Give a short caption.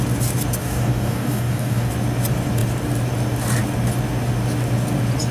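Hands pressing and holding a freshly hot-glued cardboard piece: scattered small clicks and cardboard rustles over a steady low hum.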